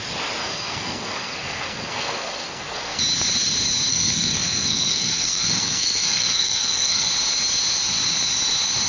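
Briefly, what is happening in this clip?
Mitsubishi T-2 jet trainer landing, its twin Adour turbofans heard as a broad rushing jet noise.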